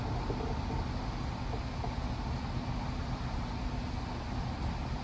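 Steady outdoor background noise: an even rushing haze with a low rumble and no distinct events.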